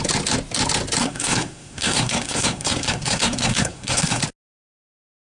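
Typewriter typing: a quick run of sharp key strikes with a brief pause near the middle, stopping abruptly a little after four seconds in.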